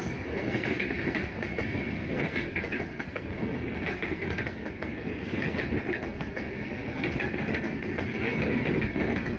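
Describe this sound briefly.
Loaded covered hopper cars of a grain train rolling past, a steady rumble and clatter of steel wheels on the rails. A few brief, faint wheel squeals come through now and then.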